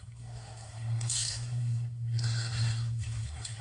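A socket wrench and feeler gauge being handled at a motorcycle engine's tappet cuff bolt: a few light metallic clicks and a brief scrape about a second in, over a steady low hum.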